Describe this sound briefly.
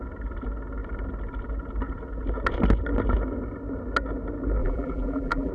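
Bicycle rolling along a paved path: a steady rumble of tyres and wind on the microphone.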